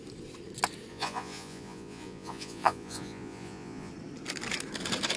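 A few sharp clinks and clicks of camp cookware and utensils being handled, over a faint steady low rumble. Rustling builds near the end.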